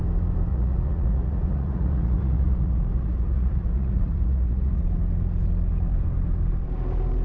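Car engine running steadily at cruising speed with road and tyre noise, heard from inside the car as a loud, even low hum; the tone of the hum shifts slightly near the end.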